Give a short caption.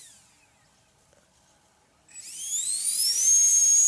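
Electric ducted fan of a 3D-printed RC jet model.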